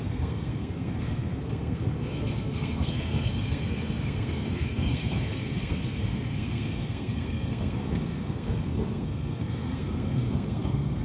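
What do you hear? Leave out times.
Freight train moving through the station: a steady low rumble of locomotive and wagons.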